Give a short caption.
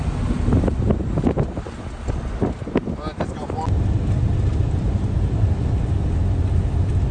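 Steady road and engine noise of a vehicle driving at speed, heard from inside the cab, with a deep rumble.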